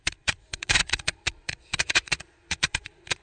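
A quick, irregular run of loud, sharp clicks and knocks, about fifteen in all, starting under half a second in and coming in clusters.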